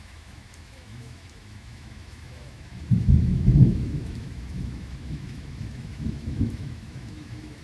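Thunder during heavy rain: steady rain, then about three seconds in a loud, low clap of thunder that rumbles on for several seconds and swells again briefly before fading.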